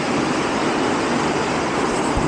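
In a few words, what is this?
creek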